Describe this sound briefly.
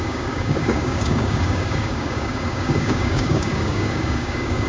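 Low, fluctuating rumble heard inside a vehicle during a tornado, with a few faint ticks.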